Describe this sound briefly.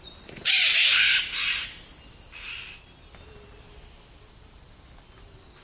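Forest birds calling.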